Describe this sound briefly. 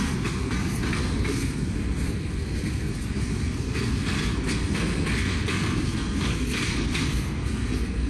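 Freight train of boxcars, centerbeam flatcars and tank cars rolling past close by: a steady heavy rumble of the cars.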